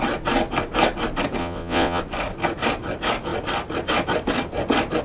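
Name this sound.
rasp file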